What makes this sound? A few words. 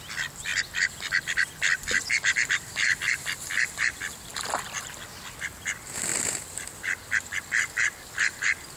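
duck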